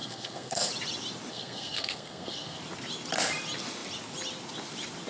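Two sharp heel clicks from a Tomb Guard sentinel's metal-tapped shoes on the stone plaza, about two and a half seconds apart, each with a short echo, over faint bird chirps.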